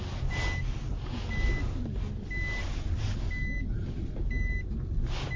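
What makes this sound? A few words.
car beeper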